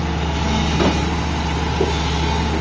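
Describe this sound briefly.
LiuGong crawler excavator's diesel engine running steadily.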